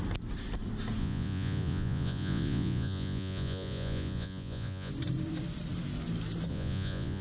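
Egg sizzling in hot oil in a wok, a steady hiss over a strong, steady low rumble, with scattered sharp clicks.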